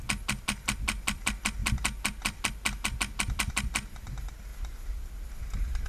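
Polar Star HPA-engined airsoft rifle firing a steady string of shots, about five to six a second, sharp clicking pops that stop about three and a half seconds in.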